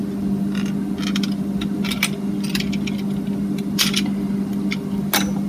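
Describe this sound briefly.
Cut plastic Nerf blaster parts being handled: scattered light clicks and taps.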